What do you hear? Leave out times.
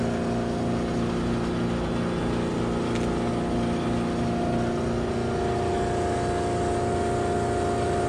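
Twin-fan Carrier Gemini heat pump outdoor unit running: compressor and condenser fans give a steady mechanical hum made of several steady tones, growing slightly louder.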